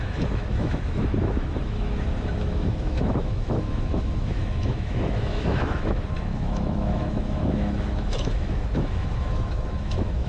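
Wind buffeting the microphone of a camera on a moving Citi Bike, a steady low rumble, with a few faint clicks on top.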